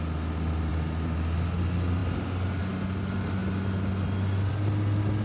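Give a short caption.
Cummins QSB 6.7 550 hp turbo-diesel inboard driving a 9 m speedboat flat out, a deep steady engine note under a high whine, with hull and water rush.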